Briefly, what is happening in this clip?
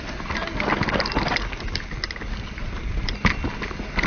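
A mountain bike, a 2019 YT Capra, rolling fast down a dirt singletrack: tyres on dirt and roots with the chain and frame rattling in sharp clicks and knocks over the bumps. Wind rumbles on the helmet camera's microphone throughout.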